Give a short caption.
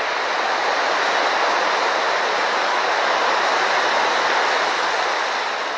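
Steady rushing of sea surf, an even hiss with almost no low rumble.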